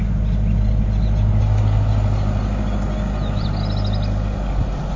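Tractor engine running in the distance, a steady low hum that fades out near the end. A bird chirps a quick series of notes about four seconds in.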